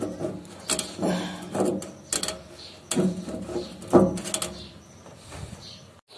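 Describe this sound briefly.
Knocks, clicks and scrapes of a hydraulic filter element being pushed into the tank opening and the filter cap fitted.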